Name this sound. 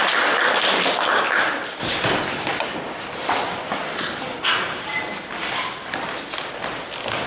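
applause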